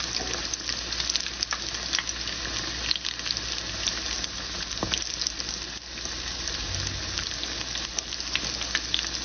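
Pakoras deep-frying in hot oil: a steady sizzle full of small crackling pops, as a slotted spatula turns the fritters in the pan.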